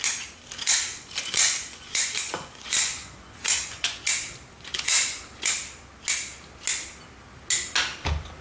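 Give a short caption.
Steel bonsai shears snipping through the roots of a Japanese maple bonsai: four sharp, spaced cuts.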